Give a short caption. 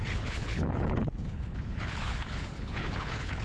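Wind buffeting the camera's microphone while skiing fast downhill, with the skis hissing and scraping over the snow in swells as they turn.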